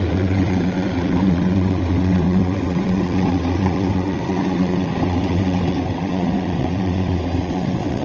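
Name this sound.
combine harvester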